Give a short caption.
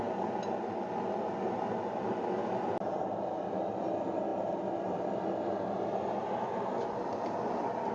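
Blacksmith's hammer striking hot wrought iron on an anvil.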